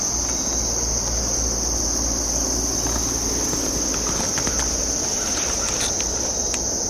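Steady, high-pitched chorus of crickets and other insects, with a low rumble underneath and a few faint clicks in the second half.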